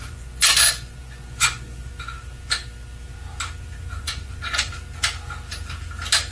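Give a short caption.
Irregular metallic clicks and clinks of tools and steel parts being handled at a lathe's motor mount while it is loosened to free the drive belt.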